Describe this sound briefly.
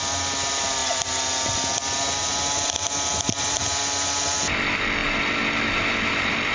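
Go-kart engine heard from on board the kart, its pitch falling and rising as the throttle is lifted for corners and opened again on exits.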